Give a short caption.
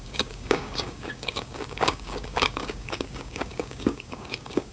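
Close-miked ASMR chewing of a cream-filled glazed donut: many small sharp wet mouth clicks.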